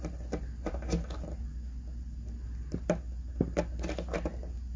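Flathead screwdriver turning a metal cam-lock fitting set in a particleboard bookcase panel to tighten the joint: faint, irregular clicks and scrapes of the blade in the slot as the cam turns.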